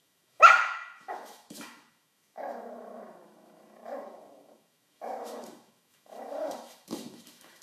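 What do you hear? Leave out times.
Yorkshire terrier puppy at play.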